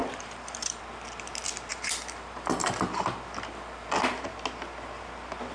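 Scattered light clicks and knocks as a bundle of thin wooden lattice bars is tapped into line and a small metal bar clamp is slid on and tightened around it, the sharpest knock coming about four seconds in.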